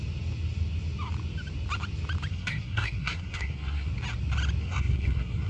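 Sugar glider squeaking: a run of short, high chirps, several a second, starting about a second in and stopping shortly before the end, over a steady low rumble.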